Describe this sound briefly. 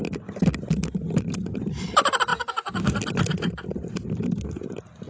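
Loose stones and gravel crunching and clicking under hands and feet as a person scrambles over a steep rocky slope, over a loud low rumble on the microphone.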